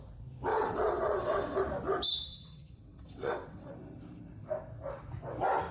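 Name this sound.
dog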